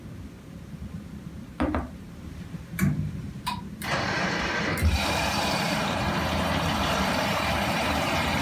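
Nortec/Primus P6 commercial washing machine starting its 95°C boil-wash program: a few sharp mechanical clicks, then about three and a half seconds in water begins rushing steadily into the machine as it fills.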